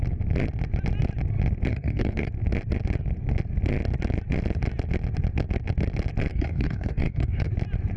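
Bike ridden fast over rough dirt trail behind pulling dogs: a steady low rumble of tyres and wind with constant rattling and clicking from the bike over the bumps.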